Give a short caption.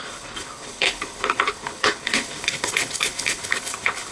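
Light, scattered clicks and taps of a screwdriver and small screws being worked out of a rotary hammer drill's carbon brush holder, with handling of the tool's plastic housing.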